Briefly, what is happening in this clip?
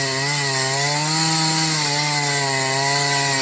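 Gasoline chainsaw running at high revs, cutting through a mù u (Alexandrian laurel) log with a steady high engine note.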